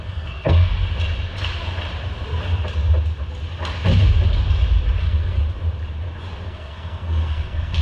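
Ice hockey play in front of the goal: two sharp knocks, about a second in and again about four seconds in, over a steady low rumble.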